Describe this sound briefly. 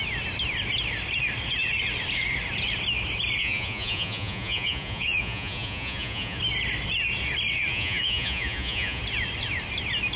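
Summer sunrise chorus of many songbirds singing and chirping at once, their high overlapping notes never pausing, with a steady low rumble underneath.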